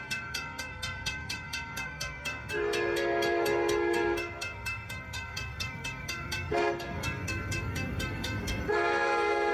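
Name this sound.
train horn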